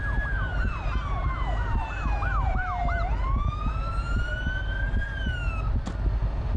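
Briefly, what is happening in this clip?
Emergency vehicle sirens: one slow wail gliding up and down.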